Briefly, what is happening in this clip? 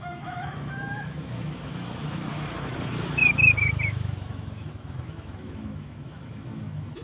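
Brown-chested jungle flycatcher (sikatan rimba dada coklat) singing.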